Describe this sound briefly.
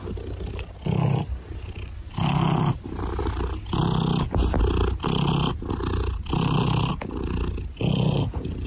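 Domestic cat purring while being stroked on the head and chin.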